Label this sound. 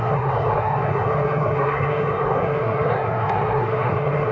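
motorboat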